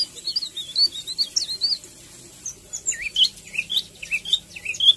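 Caged songbird twittering in quick, high chirps: a fast warbled run for about two seconds, then, after a short pause, a string of separate sharp chirps.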